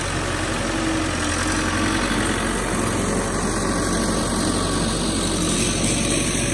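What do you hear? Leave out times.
Skid steer engine running steadily close by as the machine moves off from the truck.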